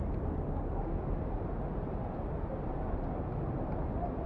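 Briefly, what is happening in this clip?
Muffled city street ambience: a steady low rumble of traffic with a faint murmur of voices and no rain hiss.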